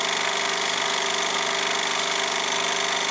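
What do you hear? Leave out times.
Film projector running: a steady mechanical whir with a fast, even clatter of the film advance.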